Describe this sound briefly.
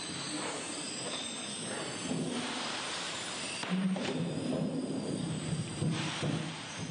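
Slaughterhouse machinery and steel fittings: a steady high metallic squealing.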